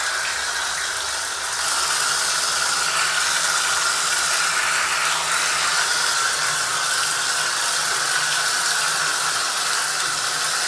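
Water running from a wall tap in a steady stream, splashing over hands and a baby monkey onto a tiled floor. It cuts off suddenly near the end as the tap is turned off.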